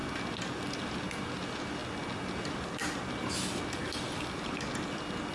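Small clicks and ticks of a steel hook pick working the pins in the keyway of an old Soviet padlock under tension, the sharpest click about two and a half seconds in.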